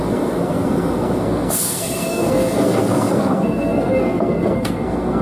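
Osaka Metro 10 series subway train running through a tunnel, heard from inside the front car as a steady rumble. A sudden hiss comes in about one and a half seconds in, followed by several steady high squealing tones that come and go.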